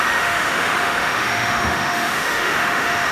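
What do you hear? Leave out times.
Upright vacuum cleaner running steadily as it is pushed over carpet, with a steady whine over its rushing noise.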